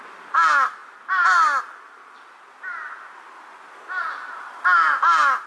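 Large-billed crows cawing: a series of harsh caws, each falling in pitch, with two loud ones about half a second in, fainter ones in the middle, and two loud ones close together near the end.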